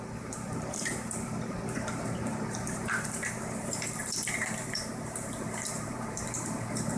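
Cavalier King Charles Spaniel chewing on a plastic clothes hanger: faint, irregular clicks of its teeth on the plastic.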